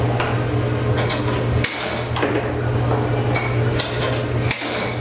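Tornado air hockey table in play: the table's air blower hums steadily under repeated sharp clacks of the puck against the mallets and rails. The two loudest cracks come about one and a half seconds in and near the end.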